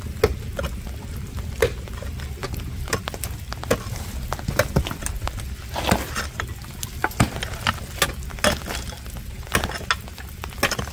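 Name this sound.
knocking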